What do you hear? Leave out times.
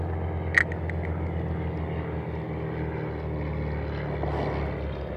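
Small boat motor running steadily with an even hum, with occasional knocks and clicks from handling on board.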